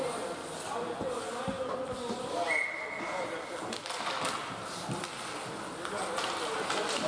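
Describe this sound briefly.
Indistinct voices of spectators and players at an ice rink.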